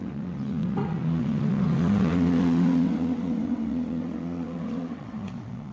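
Small motorcycle engine passing close by, growing louder to its peak about two and a half seconds in, then fading as it rides away down the street.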